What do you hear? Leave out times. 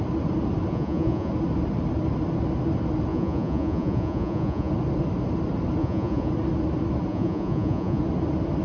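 Steady cabin noise inside a Boeing 737-700 airliner on approach: an even, low rumble of airflow and its CFM56-7B jet engines, with a faint steady hum above it.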